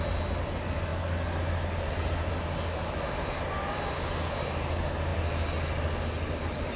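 Boeing 787-10 Dreamliner's turbofan engines at taxi power: a steady drone with a faint high whine above it.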